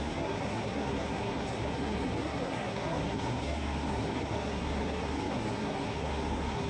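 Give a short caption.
Steady mechanical hum of a factory workshop.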